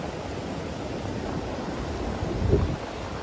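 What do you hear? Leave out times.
Ocean surf washing on a beach, with wind buffeting the microphone.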